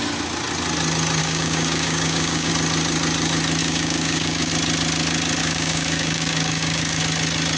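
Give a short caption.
Mahindra Jeep diesel engine idling steadily at constant speed.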